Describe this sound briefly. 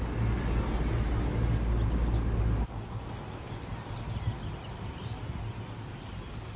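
Fish cutlet patties shallow-frying in oil in a cast-iron skillet.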